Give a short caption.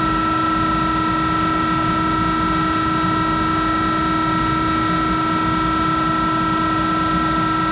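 Monarch 10EE lathe running: a steady mechanical drone with several constant high whining tones from its drive, unchanged throughout.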